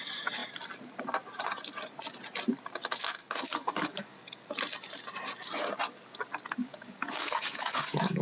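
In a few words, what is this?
plastic wrap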